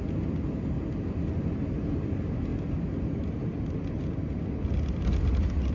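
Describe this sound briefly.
Inside the cabin of an Airbus A319 landing: a steady rush of air and engine noise.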